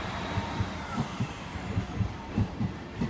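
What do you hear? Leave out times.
InterCity 225 electric train pulling away past the platform, its Mark 4 coaches rolling by with a steady rumble.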